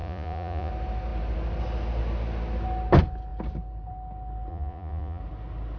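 2011 Chevrolet Corvette's 6.2-litre LS3 V8 idling just after start-up, heard from inside the cabin, a steady low rumble at a raised idle. A sharp knock about three seconds in, with a lighter one just after.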